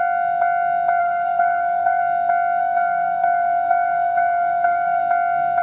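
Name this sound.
crossing bell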